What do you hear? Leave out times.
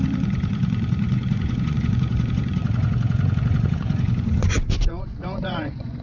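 A fishing boat's outboard motor idling steadily.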